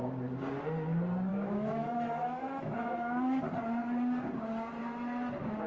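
Formula 1 car's 1.6-litre V6 turbo hybrid engine accelerating hard, its pitch climbing in steps through several quick upshifts.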